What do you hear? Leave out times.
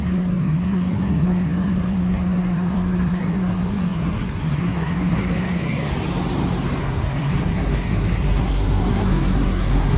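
Street traffic: cars driving past on a wet road, with a steady low hum underneath.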